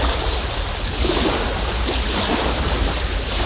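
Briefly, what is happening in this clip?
Small wind-driven waves lapping over a pebble lakeshore.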